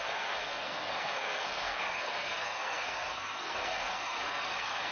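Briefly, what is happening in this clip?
A few light clicks.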